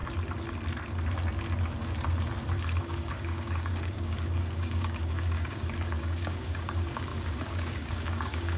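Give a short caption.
Beaten eggs cooking in a nonstick frying pan with a soft, steady sizzle over a steady low hum.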